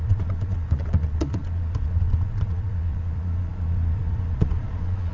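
Keystrokes on a computer keyboard: a quick run of taps as text is typed, then one sharper click near the end.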